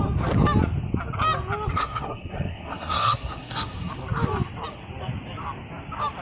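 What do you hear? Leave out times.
A flock of Canada geese honking.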